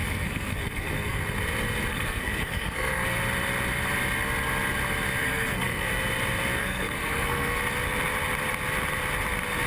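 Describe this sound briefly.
Onboard sound of a twin-cylinder lightweight race motorcycle at racing speed.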